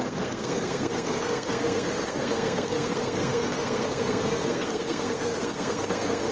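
Steady roar of a gas stove burner under a wok of boiling chicken broth, with a constant hum.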